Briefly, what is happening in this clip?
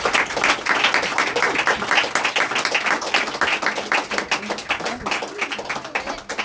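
Small audience applauding.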